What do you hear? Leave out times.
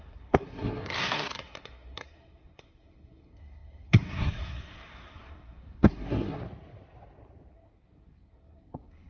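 Consumer canister firework shells (Winda Scatter Bombs) going off overhead.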